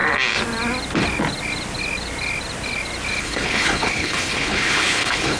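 Cricket chirping in a steady rhythm, about two to three short high chirps a second. A single short click comes about half a second in.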